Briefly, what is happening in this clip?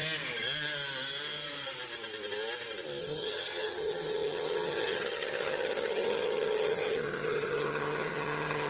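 Suzuki RM60's 60cc two-stroke single-cylinder engine revving up and down over and over, its pitch rising and falling.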